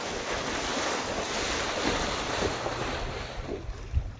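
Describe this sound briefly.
Shallow stream water rushing over stones while a Toyota FJ Cruiser drives through it, the splashing swelling as the SUV approaches and passes. Wind rumbles on the microphone throughout.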